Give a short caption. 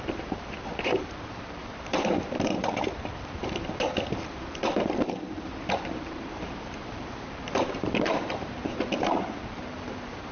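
Skateboard on asphalt during repeated kickflip attempts: sharp wooden clacks and slaps as the tail pops.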